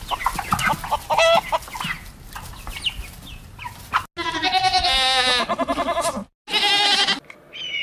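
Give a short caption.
A string of farmyard calls.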